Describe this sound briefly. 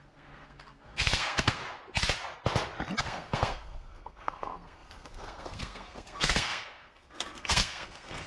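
Rifle and machine-gun fire in a close firefight.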